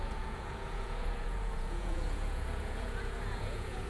Daniao, Dawu Township, Taitung County - In aboriginal tribal streets
Paiwan people, birds sound, In aboriginal tribal streets, traffic sound
Taitung County, Dawu Township, 大鳥聯外道路, 4 April 2018